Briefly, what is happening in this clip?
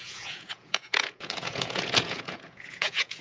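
A plastic bag crinkles and rustles as sagoshi fillets are packed into it. A knife scrapes and cuts on a plastic cutting board as the fish is worked. The sounds come in irregular handling bursts with brief pauses.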